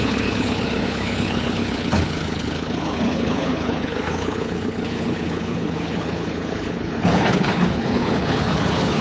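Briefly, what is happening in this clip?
Heavy diesel machinery, a JCB backhoe loader and a garbage truck, running steadily while the burnt rubbish is loaded.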